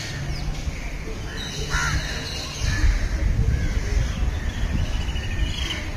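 Crows cawing, with other birds calling now and then, over a low rumble that grows louder about two and a half seconds in.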